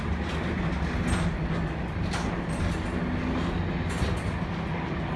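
Steady low rumble of the M-24 museum tram running along the street track, heard from inside the car, with a few scattered clicks and knocks.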